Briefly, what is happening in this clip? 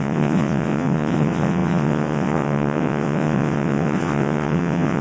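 Steady rushing noise with a few faint ticks scattered through it.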